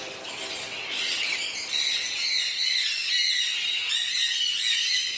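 Many caged birds calling at once, a dense, steady, high chatter of overlapping chirps.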